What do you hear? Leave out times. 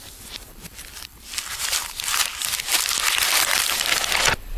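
Paper crinkling as it is worked in the hands, in two long crackly stretches.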